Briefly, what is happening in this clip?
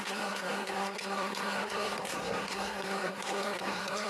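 Low rumbling noise from a laundry-style hamper cart being pushed over rough concrete, with wind on the microphone.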